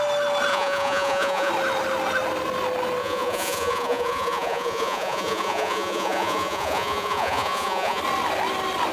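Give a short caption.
Fire truck sirens heard from inside the cab while it drives on a call.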